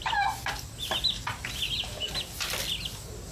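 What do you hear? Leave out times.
A brood of young chicks peeping continuously in short, high chirps while feeding.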